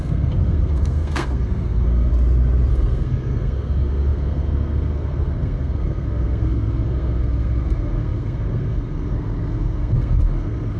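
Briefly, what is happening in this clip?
Steady low rumble of road and engine noise inside a moving car.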